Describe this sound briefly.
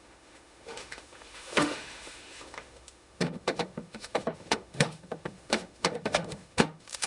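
Handling noise as a Bosch 12 V battery is put into its charger.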